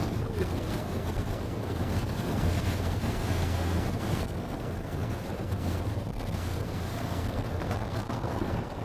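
A boat's engine running with a steady low drone under a constant rush of wind buffeting the microphone and water moving past the hull.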